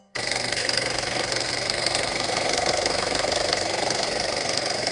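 Steady, fast mechanical rattle of a running machine that starts suddenly about a third of a second in, with a sharp loud hit near the end.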